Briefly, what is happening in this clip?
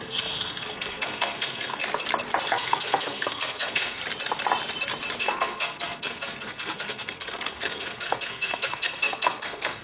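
Wire whisk beating malpua batter in a glass bowl, the wire loops clicking rapidly against the glass.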